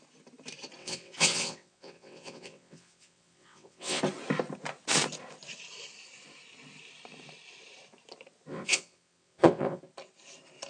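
Small plastic toy figures and a bowl of glassy beads being handled and set down on a hard floor: scattered clicks and clinks, with a few sharper knocks.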